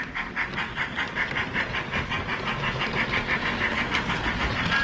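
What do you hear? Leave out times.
HO scale model train running along its track, its wheels clicking rhythmically over the rails; the clicks come faster and louder as it gathers speed and blur into a steady rattle.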